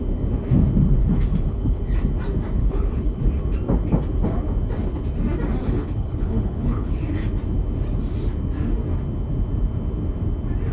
London Borough of Southwark, Greater London, UK - Creaky train between Waterloo East and London Bridge
This is the lovely creaky sound of the train passing between Waterloo East and London Bridge station. If I remember correctly, I made the recording on 17th April, 2011, after going with my friend Kate to the London Marathon to watch her partner running in the race.